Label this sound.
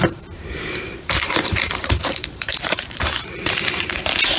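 card pack wrapper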